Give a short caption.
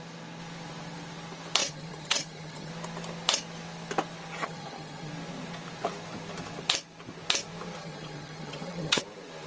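Sharp knocks and clacks, about nine at uneven intervals, of plywood and PVC-faced boards being handled and set down on a wooden workbench, over a steady low hum.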